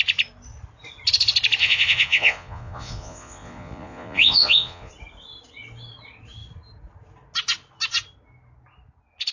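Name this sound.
leafbird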